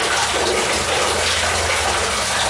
Hutnicza, Siemianowice Śląskie, Polen - sewer, water flow
former area of Huta Laura (Laurahütte), a huge steel and mining industry complex, which existed here for over 150y. Water flowing in sewer, in front of one of the remaining abandoned buildings.
(Sony PCM D50, DPA4060)